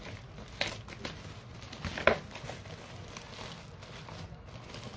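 Scissors cutting through black plastic wrapping and tape on a cardboard box, with the plastic crinkling: a few sharp snips, the loudest a little over two seconds in.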